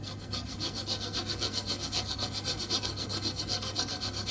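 Fine rasp filing the cellulose acetate of a spectacle frame around a newly sunk hinge, in rapid, even back-and-forth strokes, smoothing the rough or burnt plastic left by the heated hinge.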